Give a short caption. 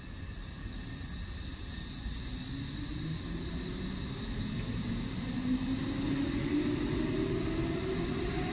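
S-Bahn Berlin class 480 electric train pulling out and accelerating past, its traction drive giving a whine that climbs steadily in pitch over wheel and rail rumble.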